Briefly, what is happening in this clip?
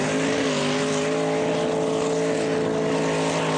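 Modified mud trucks' engines run at full throttle through a deep mud pit, revving up and down as the tires spin.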